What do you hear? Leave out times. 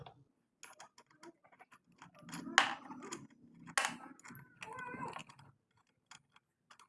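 Scattered metal clinks, scrapes and light clicks from a brass wire brush wheel being fitted and hand-tightened onto a bench grinder's spindle.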